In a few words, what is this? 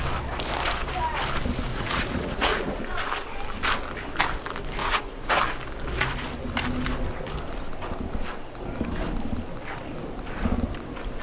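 footsteps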